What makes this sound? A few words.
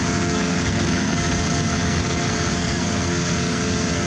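engine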